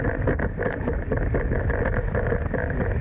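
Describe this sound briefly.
International Moth dinghy sailing up on its hydrofoils at speed: a steady rush of wind and water over a constant hum.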